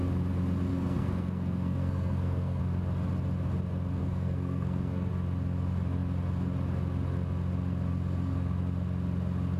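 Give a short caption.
Single-engine Cessna Grand Caravan's Pratt & Whitney PT6A turboprop engine and propeller running steadily through the takeoff roll and lift-off, a loud, even hum of low tones.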